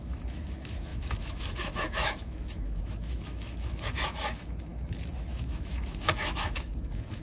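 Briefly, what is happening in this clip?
Chef's knife slicing through a seared chicken breast and down onto a plastic cutting board.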